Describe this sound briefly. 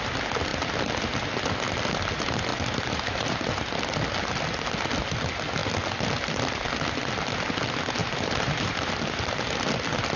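Steady rain falling on leaves and the ground.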